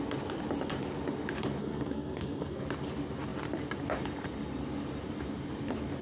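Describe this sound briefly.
Fingers working homemade glue-and-soap slime in a clear plastic tub.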